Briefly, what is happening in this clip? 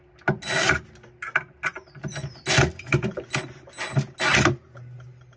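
Cordless drill driving the screws that hold a faucet's valve bodies under a sink. It runs in short bursts.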